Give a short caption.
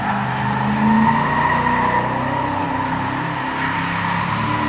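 Corvette doing a burnout: tyres squealing steadily against the pavement while the engine runs hard.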